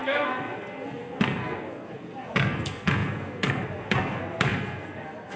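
A basketball bounced on a hardwood gym floor, about six bounces roughly half a second apart starting about a second in, each echoing in the gym: a player dribbling at the free-throw line.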